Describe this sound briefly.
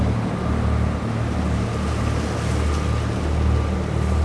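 Motorboat engine running steadily underway.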